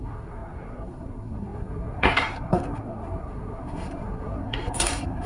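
Small clicks and knocks of a paint jar and painting supplies being handled: two sharp knocks about two and two and a half seconds in, then a few short scraping sounds near the end, over a faint low hum.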